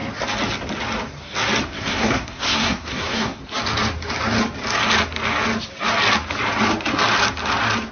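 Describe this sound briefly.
A section of sago palm trunk is scraped back and forth over a nail-studded wooden grater, rasping in quick repeated strokes as the pith is shredded.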